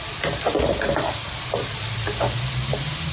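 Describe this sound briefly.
Diced onion sizzling in butter in a nonstick wok, stirred with a wooden spatula that scrapes and taps irregularly against the pan.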